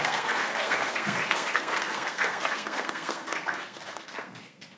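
Audience in a large hall clapping, a dense patter of many hands that dies away over the last second or so.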